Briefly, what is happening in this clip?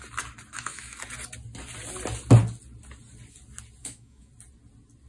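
Paper sticker sheet rustling as a sticker is peeled off.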